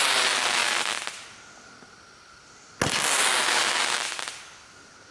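Crackling Roman candle firing two shots about three seconds apart, each a sharp pop followed by about a second and a half of dense crackling that fades out.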